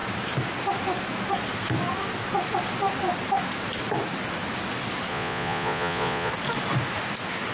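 Chickens clucking in short bursts over a steady background hiss, with two sharp knocks about one and a half and three and a half seconds in.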